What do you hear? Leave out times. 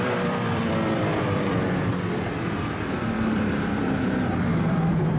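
Koenigsegg Agera R's twin-turbo V8 heard from inside the cabin: a steady drone at cruise.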